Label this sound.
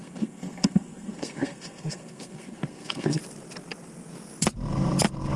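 brad nailer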